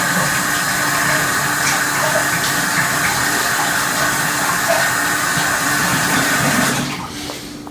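Water running steadily from a tap off-camera, shut off about six and a half seconds in, leaving a faint low hum.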